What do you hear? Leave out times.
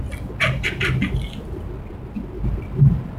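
A person eating with her fingers.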